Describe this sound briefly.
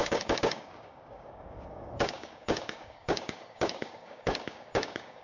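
Semi-automatic AR-style rifle firing rapid shots.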